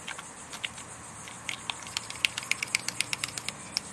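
Light, irregular clicks and ticks of a thin stirring stick tapping and scraping against the sides and bottom of a small plastic cup while mixing liquid silicone, coming more often in the second half.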